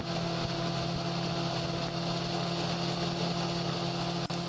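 Small riverboat's outboard motor running at a steady speed, holding one even pitch while the boat travels along the river.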